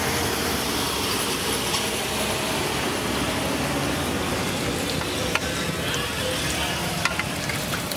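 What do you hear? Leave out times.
Street food stall ambience: steady traffic noise and background chatter, with occasional clicks of metal utensils.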